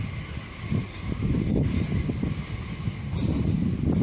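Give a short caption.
Wind buffeting a phone microphone during a walk: an uneven, gusty low rumble that swells and dips, with a couple of brief soft knocks.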